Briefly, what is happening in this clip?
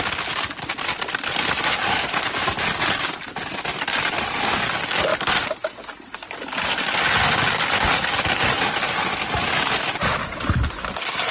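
Continuous rustling and crinkling handling noise, broken by two short pauses.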